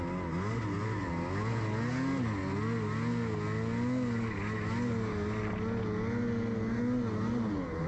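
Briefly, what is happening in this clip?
Ski-Doo Freeride 850's two-stroke twin engine running under load in powder snow. Its pitch rises and falls constantly as the throttle is worked.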